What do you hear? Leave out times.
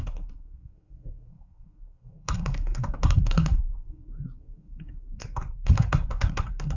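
Typing on a computer keyboard in short runs of rapid keystrokes with pauses between.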